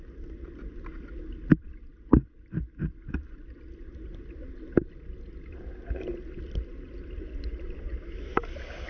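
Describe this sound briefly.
Waterfall and stream water running loud and steady.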